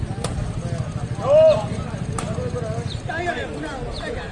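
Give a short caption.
A few sharp knocks of a sepak takraw ball being kicked, with shouts from players and onlookers; the loudest shout falls between the two strongest knocks.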